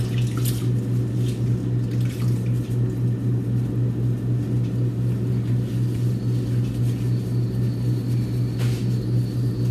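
A steady low hum, with a couple of faint clicks about half a second in and again near the end.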